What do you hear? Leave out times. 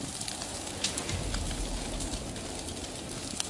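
Wildfire burning through forest undergrowth: steady rushing flame noise with many sharp crackles and pops throughout.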